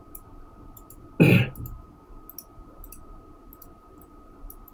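Light, scattered clicks of a computer mouse, with one short, louder knock about one and a half seconds in.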